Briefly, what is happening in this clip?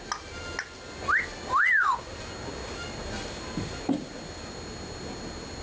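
African grey parrot whistling.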